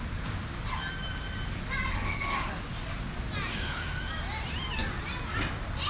東山街孔廟廣場, Hsinchu City - Childrens play area
Childrens play area, in the park, traffic sound, Binaural recordings, Sony PCM D100+ Soundman OKM II